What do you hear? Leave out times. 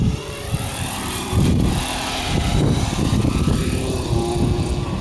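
Thunder Tiger Raptor 90 nitro RC helicopter, its main rotor and glow engine running as it comes down and settles on the grass.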